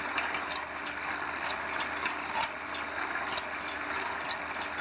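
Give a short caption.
Automatic bandsaw-blade sharpening machine running, its grinding wheel giving a steady grinding hiss on the saw teeth.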